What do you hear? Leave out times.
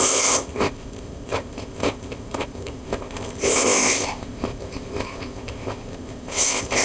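Close-miked eating sounds from a person eating rice noodles.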